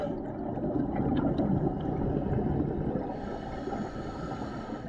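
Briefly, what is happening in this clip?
Scuba regulator breathing heard underwater.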